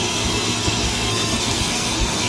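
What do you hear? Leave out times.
Cordless electric hair trimmer buzzing steadily while it cuts through freeform dreadlocks at the root.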